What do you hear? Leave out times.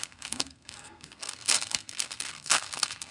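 Clear plastic packaging of diamond painting drills crinkling and rustling as it is handled and opened, in irregular sharp crackles.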